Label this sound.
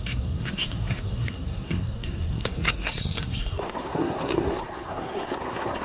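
outdoor ambience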